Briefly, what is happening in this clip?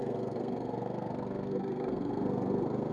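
Briggs & Stratton single-cylinder petrol engine of a walk-behind rotary lawn mower running steadily.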